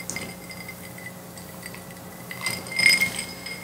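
A drinking glass clinks faintly a few times about three seconds in, over near-silent room tone with a faint steady high tone.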